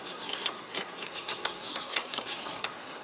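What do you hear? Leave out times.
Metal clicks and clinks of a wheel hub and bearing assembly being turned and worked by hand onto the axle splines and knuckle, the axle not wanting to go through.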